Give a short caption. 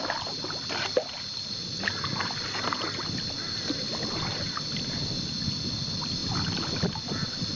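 Kayak paddles dipping and splashing irregularly in river water as the kayak is paddled along, with a steady high-pitched drone behind.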